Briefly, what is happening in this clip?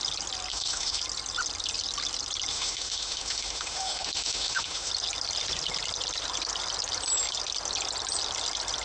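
Steady trickling of running water, a continuous crackly hiss.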